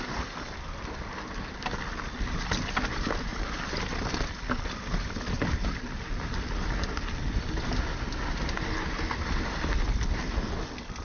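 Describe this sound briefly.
Mountain bike riding over a rough, rocky trail: a continuous clatter and rattle of the bike on rocks and dirt, with wind rumbling on the microphone.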